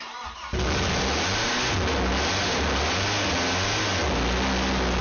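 BMW M42 1.8-litre four-cylinder engine, swapped into an FSC Żuk van, being started for the first time. After a brief crank it catches under half a second in and runs very loud with no exhaust fitted, its pitch shifting as it is revved.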